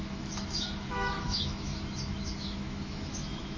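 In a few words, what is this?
bird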